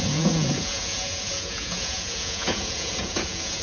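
A steady hiss, with a few light knocks and clicks.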